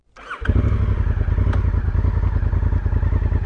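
Honda CRF1000 Africa Twin's parallel-twin engine starting about half a second in, then running steadily at idle with a fast, even low pulse.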